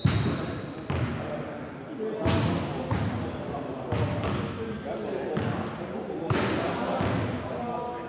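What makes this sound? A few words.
basketball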